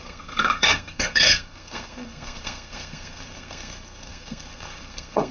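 Dishes and cutlery clattering on a table: a quick cluster of sharp clinks and knocks about half a second in, then one more knock near the end.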